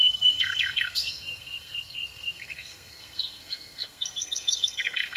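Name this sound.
nightingale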